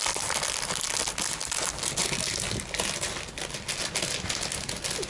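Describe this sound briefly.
Crinkly plastic wrappers crackling and rustling as a chihuahua paws, noses and bites at them.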